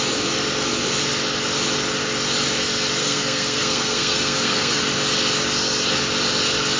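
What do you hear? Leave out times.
Electric pressure washer running: a steady motor hum under the hiss of the high-pressure water jet on the boat's deck.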